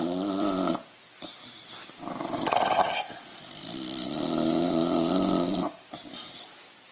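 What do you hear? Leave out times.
English bulldog snoring as it breathes, awake with a ball in its mouth.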